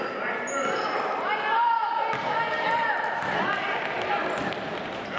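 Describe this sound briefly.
Basketball bouncing on a hardwood gym floor during play, under spectators' and players' voices echoing in the gym.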